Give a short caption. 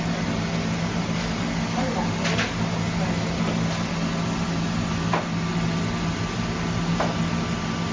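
Steady mechanical hum of commercial kitchen equipment, a low droning tone over even noise.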